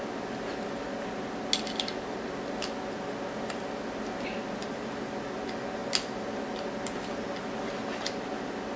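Small metal parts of a limb-mounted bow clicker being handled and fitted back together with multitool pliers: scattered light clicks and taps, two close together about two seconds in and single ones later, over a faint steady hum.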